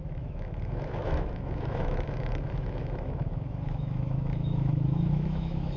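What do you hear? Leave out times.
Steady low rumble of a vehicle moving over brick paving and asphalt.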